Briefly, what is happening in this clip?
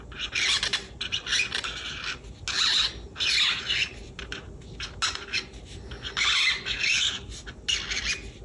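Black felt-tip marker drawing on cardboard.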